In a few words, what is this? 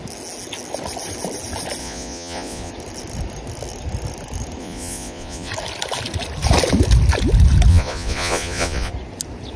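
water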